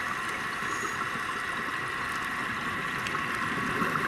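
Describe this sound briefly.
Underwater sound heard through a camera housing: a scuba diver's regulator breathing.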